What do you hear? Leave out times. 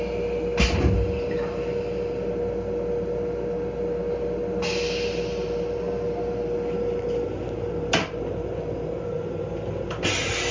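Inside a Metro-North M7 railcar's restroom.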